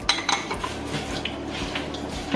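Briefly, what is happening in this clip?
Utensils and tableware clinking.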